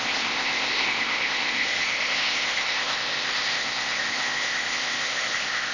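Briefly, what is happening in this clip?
Sawmill band saw running and cutting a teak log, a steady whine with a high tone over the noise of the blade in the wood.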